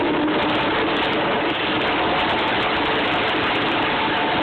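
Tornado airless paint sprayer running while spraying paint on a barrel: a loud, steady machine noise with an even hiss and a steady hum.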